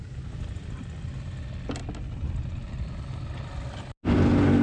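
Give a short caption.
Small outboard motor on a micro skiff running steadily at speed, with water hissing and spraying off the hull.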